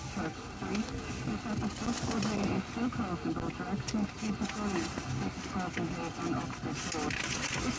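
A flock of free-range brown hybrid hens clucking softly, a steady scatter of short, low murmuring calls, with a couple of faint clicks.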